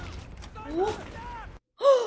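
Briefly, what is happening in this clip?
Battle sounds from a war drama.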